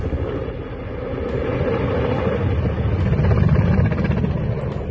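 UH-60 Black Hawk helicopter flying overhead: rapid rotor chop over turbine-engine noise, dipping about a second in and then growing louder again.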